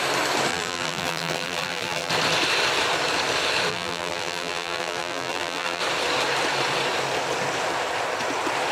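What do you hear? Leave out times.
Model passenger train running on the layout's track, a steady rumble of wheels on rails with a low hum.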